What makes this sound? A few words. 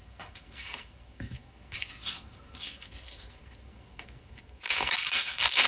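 card pack wrapper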